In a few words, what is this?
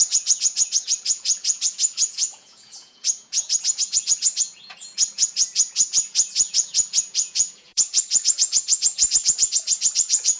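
sunbird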